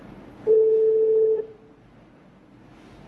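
A single telephone line tone: one steady beep about a second long, starting about half a second in, over a faint line hiss.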